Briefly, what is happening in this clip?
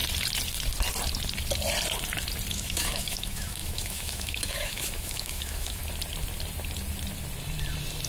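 Palm fruit fritters deep-frying in hot oil in an iron wok, a steady sizzle.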